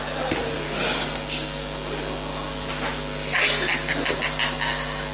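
A steady electrical hum with a low hiss, with a quick run of about half a dozen sharp knocks a little past halfway and a couple of single knocks near the start.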